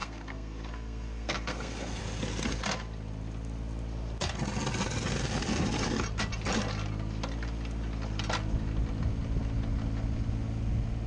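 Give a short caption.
Komatsu mini excavator's diesel engine running steadily under working load, with frequent sharp clanks and crunches as the steel bucket scrapes and drops gravel.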